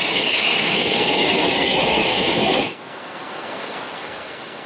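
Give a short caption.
Ocean surf washing in the shallows.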